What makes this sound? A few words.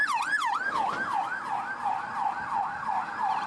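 siren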